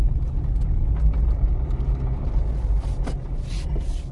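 Car interior rumble of engine and road noise from a car driving slowly, easing a little toward the end, with a few brief rustling sounds about three to four seconds in.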